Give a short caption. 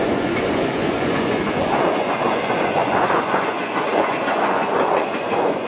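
Freight train passing.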